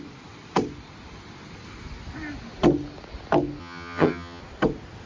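A series of sharp knocks, each with a brief hollow ring. One comes under a second in, then about two seconds of gap, then a run of knocks roughly two-thirds of a second apart.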